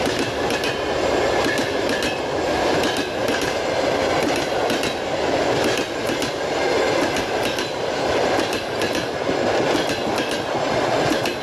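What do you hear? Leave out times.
TEP70BS diesel locomotive approaching.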